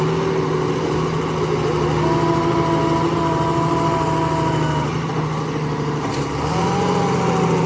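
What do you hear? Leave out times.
New Holland 4x4 tractor running with its baler working behind it.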